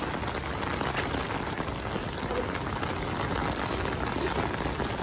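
Steady rain falling on a wet concrete courtyard.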